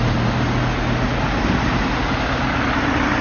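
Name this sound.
car horn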